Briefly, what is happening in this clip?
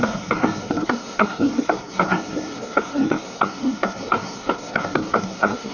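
Blaupunkt Derby portable transistor radio tuned off-station.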